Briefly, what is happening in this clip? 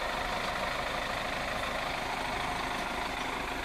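Heavy diesel engine of a wheel loader running steadily, with no change in speed.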